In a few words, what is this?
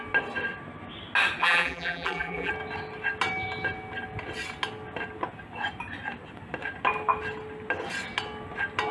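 cooking pot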